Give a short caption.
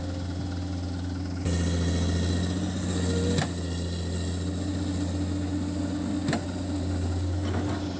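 Loaded dump truck's diesel engine idling steadily.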